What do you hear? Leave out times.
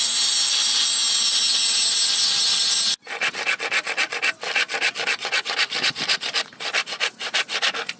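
Angle grinder with a sanding disc grinding a knife's wooden handle scales: the motor's steady high whine over a loud rasp of grit on wood, in two long passes with a break between.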